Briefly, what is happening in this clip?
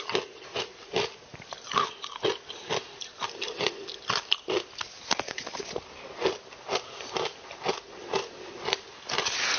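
Frozen ice being bitten and crunched in the mouth: a fast, uneven run of sharp cracks and crunches.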